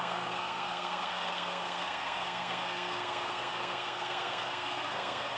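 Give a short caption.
Mobile transformer oil purification and degassing unit running, a steady machinery hum with a whirring noise over it that holds even throughout.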